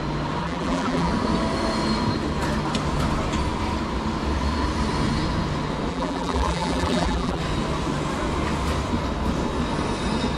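Sydney L2 light rail tram, an Alstom Citadis, passing close by at low speed on street track: a steady electric hum and the wheels running on the rails.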